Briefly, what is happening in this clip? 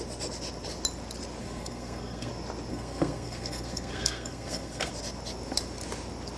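Small pointed carving knife cutting and scraping into a cantaloupe's rind and flesh: faint, irregular little clicks and scratches.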